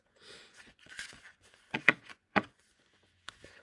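Paper booklets being shuffled and moved about on a table: soft rustling of paper, then a few sharp knocks as the books are picked up and set down, the loudest about two seconds in.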